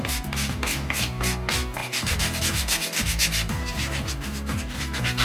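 Hand file rubbing back and forth along the cut edge of a vegetable-tanned leather piece, a quick run of scratchy strokes, several a second, to smooth the edge.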